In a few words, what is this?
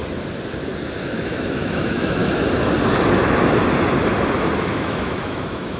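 ocean surf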